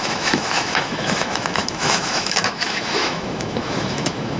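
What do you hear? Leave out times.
Hands rubbing and pressing a vinyl sticker onto an ATV's hard plastic body panel, with scattered small clicks and taps of fingers on the plastic.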